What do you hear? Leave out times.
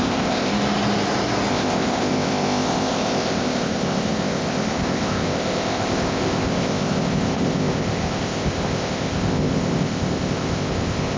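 MTR M-Train electric multiple unit heard from inside the car: a steady rumble with a constant low hum over it.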